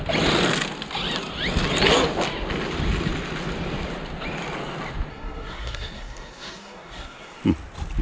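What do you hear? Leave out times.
Wind buffeting the microphone, with the faint rising and falling whine of a Traxxas Sledge RC monster truck's brushless motor as it is driven over gravel.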